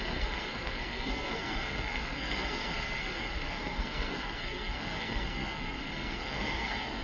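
Steady rush of river water around an inflatable whitewater raft, with wind rumbling on the microphone.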